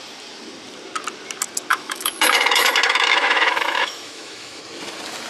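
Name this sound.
coins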